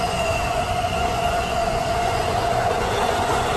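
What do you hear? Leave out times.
NJ Transit bilevel passenger train passing at speed.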